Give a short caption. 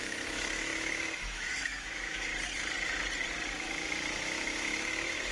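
Hire go-kart engine heard from on board the kart, revving up in four long rising pulls on the straights and dropping off sharply for each corner. A high tyre squeal runs alongside and grows stronger through the turns.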